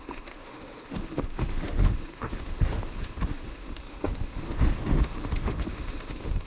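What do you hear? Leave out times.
Mountain bike descending a steep trail: tyres running over loamy dirt.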